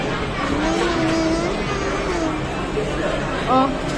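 Indistinct voices and chatter over the steady background din of a busy fast-food restaurant, with a short louder voiced sound near the end.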